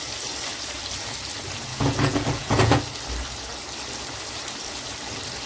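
Marinated chicken sizzling steadily as it fries in oil and butter in a pan. About halfway through come two short, louder knocks.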